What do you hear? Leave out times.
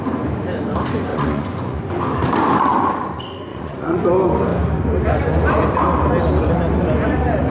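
A frontón ball striking the front wall and floor of the court in a rally: a string of sharp knocks at uneven spacing, with people talking in the background.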